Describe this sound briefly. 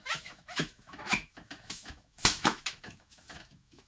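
Inflated latex balloons squeaking and crackling under a man's weight as he sits and bounces on them to burst them.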